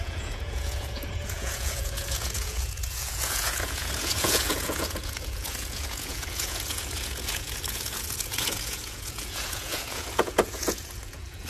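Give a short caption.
Dry leaves and small stones crunching under the tyres of a Traxxas TRX4 scale RC crawler as it works slowly over a rocky course, with scattered clicks and knocks from the tyres and chassis meeting rock.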